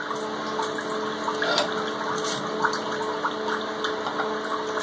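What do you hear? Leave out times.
Steady hum and trickle of water from an aquarium-pump cooling loop running through a water-cooled TIG torch.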